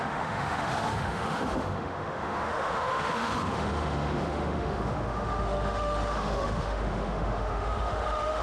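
Highway traffic passing close: a car and then a double-decker coach go by, each with a swell of tyre and engine noise. After that a heavy vehicle's low engine drone with a steady whine builds up.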